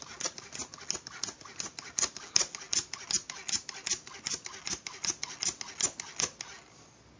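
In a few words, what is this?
hand pump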